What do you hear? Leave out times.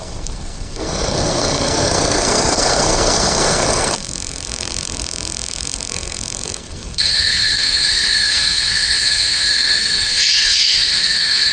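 A string of short night-woodland recordings.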